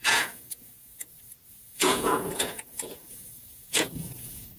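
Three sharp knocks with scattered small clicks between them: an ESP32 development board shifted on a wooden table as its USB cable is plugged in.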